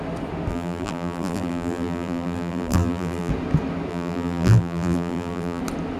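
A few soft knocks and one louder thump about four and a half seconds in, over a steady low hum: handling bumps as the camera is moved around the crib.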